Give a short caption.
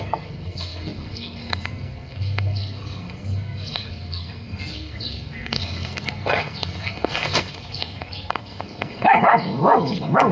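Animal calls: short high chirps repeating on and off over a low steady hum.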